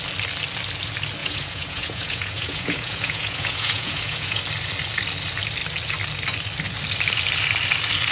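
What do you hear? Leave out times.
Flour-dredged fish pieces sizzling and crackling in hot oil in a stainless steel frying pan.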